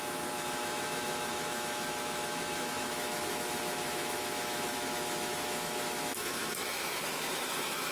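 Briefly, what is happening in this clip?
Steady, even rushing noise like a blower running.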